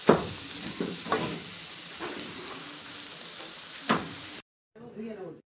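Yardlong beans, potato and pointed gourd sizzling in oil in a kadai while a spatula stirs them, with a few sharp knocks of the spatula against the pan. The sizzle cuts off abruptly near the end.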